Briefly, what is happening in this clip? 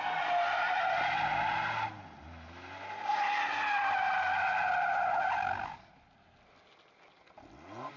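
A car doing donuts: its tyres squeal in four long, wavering bursts while the engine revs up and down beneath them, dropping back to a quieter rev between bursts.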